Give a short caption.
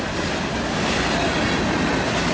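A long freight train of open-top coal hoppers passing at speed: a loud, steady rumble and clatter of steel wheels over the rail joints.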